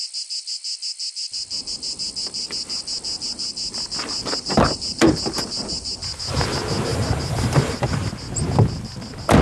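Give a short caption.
Crickets chirping in a steady, fast-pulsing high trill.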